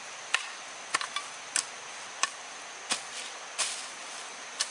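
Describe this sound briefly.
Hand hoe chopping into grassy soil.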